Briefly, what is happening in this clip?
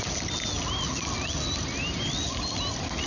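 Outdoor ambience over a lake.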